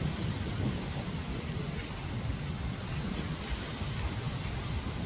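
Surf breaking and washing in over a sandy shore, with wind buffeting the microphone in a steady low rumble.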